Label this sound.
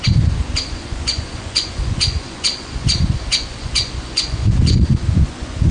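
woodpecker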